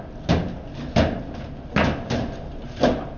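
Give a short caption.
Table football being played.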